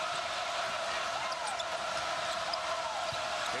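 Steady crowd noise of a packed basketball arena during live play, with the sounds of play on the hardwood court: the ball bouncing and a couple of short shoe squeaks.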